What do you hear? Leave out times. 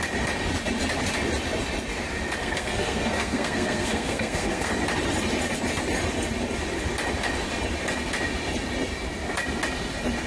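Humsafar Express passenger coaches rolling past a few metres away: a steady rush of wheel and rail noise with a fast, continuous clickety-clack of wheels over the rail joints.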